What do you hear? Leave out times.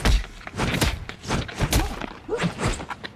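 A fistfight's punch and kick hits.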